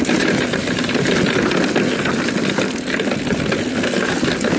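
Mountain bike riding fast down a dirt singletrack: a steady rumbling rush of tyres and wind noise, with frequent rattling clicks from the bike over bumps.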